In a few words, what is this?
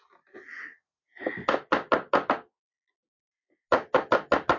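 glass container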